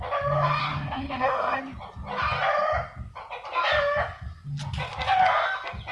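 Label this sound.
animal calls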